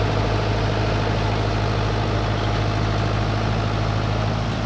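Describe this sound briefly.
Kubota tractor's diesel engine running steadily at low revs while the tractor slowly manoeuvres a trailer.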